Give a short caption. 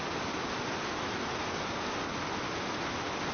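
Whitewater of a mountain creek rushing and cascading over boulders, a loud steady roar of water.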